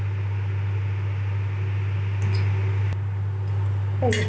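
Steady low hum with room noise, and a few light clicks in the second half, the sharpest about four seconds in.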